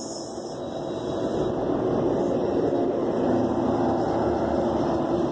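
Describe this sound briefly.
Union Pacific SD70ACe diesel-electric locomotives passing close by in a multi-unit consist, their two-stroke V16 diesel engines running steadily.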